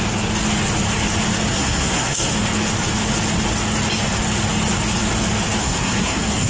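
Chicken pieces and chicken livers sizzling steadily in oil in a frying pan, over a steady low hum. A sharp click sounds about two seconds in, and a fainter one a couple of seconds later.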